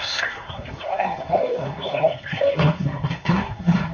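Farm animals calling: a string of short calls rising and falling in pitch, some high and some low.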